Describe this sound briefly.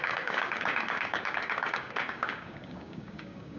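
Audience applause.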